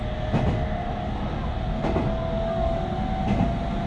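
Meitetsu 3100 series electric train car running, heard aboard: its Toshiba IGBT VVVF inverter and traction motors give a steady whine that rises slowly in pitch over a low rumble. The wheels click over rail joints about every one and a half seconds.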